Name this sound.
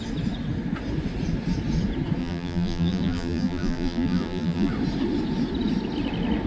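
train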